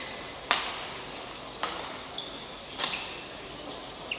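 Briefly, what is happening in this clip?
Badminton rally.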